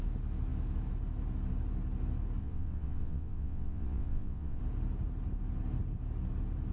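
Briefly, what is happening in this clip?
Steady in-cab drone of a Dodge Ram 2500's 12-valve Cummins 5.9-litre inline-six diesel running, mixed with the heater blower fan pushing air through the dash vents.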